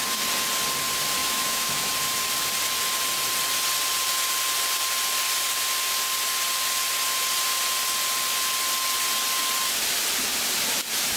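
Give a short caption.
Heavy rain pelting a creek's water surface: a dense, steady hiss.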